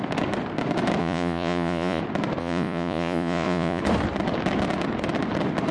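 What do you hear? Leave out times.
A fireworks display: a dense, continuous crackle and popping of many shells and fountains firing at once.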